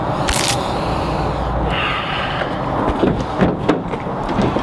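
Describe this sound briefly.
A van's rear doors being opened and handled, with scattered knocks and clatter over street background noise.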